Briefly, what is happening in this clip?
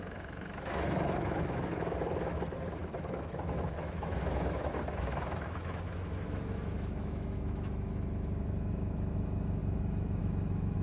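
Valtra T190 tractor engine working steadily under load, driving a Junkkari HJ500 wood chipper.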